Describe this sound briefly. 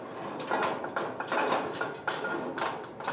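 Metal vend cradle of a vending machine's narrow column clanking and scraping against the sheet-metal column walls as it is slid in and worked around to line up with the hole at the back: irregular metallic knocks and rattles.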